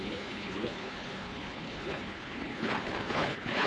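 Steady hiss of traffic on a wet, slushy street, like tyres on a wet road, swelling near the end as a car passes.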